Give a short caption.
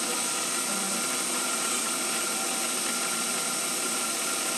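Milling machine spindle running at low speed with a high-speed steel drill cutting into a stainless steel part, a steady machine whine with hiss.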